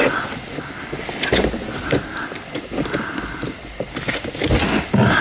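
Automatic wire stripper worked on a thin CAN-bus wire: faint handling and small clicks, then two sharp clicks of the tool's jaws about half a second apart near the end.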